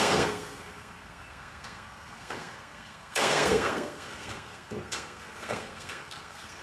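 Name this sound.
staple gun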